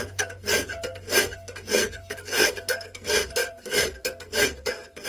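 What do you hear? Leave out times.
Bench drill press motor running while the bit drills a forged steel ring.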